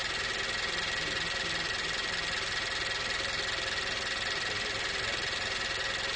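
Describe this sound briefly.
Nissan Juke Nismo RS's turbocharged 1.6-litre four-cylinder engine idling steadily, heard up close in the engine bay, with a steady high whine over the running noise.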